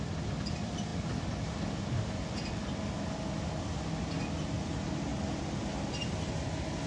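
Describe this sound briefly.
Large farm machine running steadily through a field harvest: a continuous engine hum and mechanical rumble.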